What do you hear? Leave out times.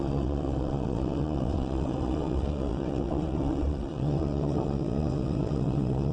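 Cummins Westport L9N natural-gas engine and drivetrain of a 2020 ENC Axess city bus running, heard from inside the passenger cabin with the air conditioning off: a steady low hum over a rumbling noise.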